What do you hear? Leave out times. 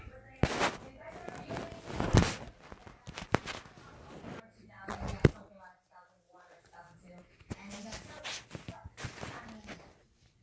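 Handling noise from a phone camera being moved around: a string of sharp knocks and bumps.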